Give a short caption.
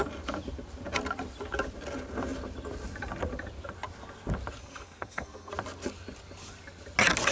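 Feral honey bees buzzing around the pole-mounted camera. Bursts of rubbing and knocking come from the camera moving on its pole.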